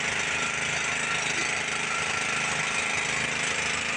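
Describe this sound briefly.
Small engine-driven water pump running steadily and loudly, with an even, rapid pulse, while water sprays from the fire hoses.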